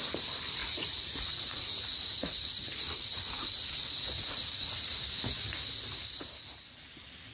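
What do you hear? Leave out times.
A steady, high-pitched insect drone in the forest, with scattered footsteps and taps of trekking poles on the trail.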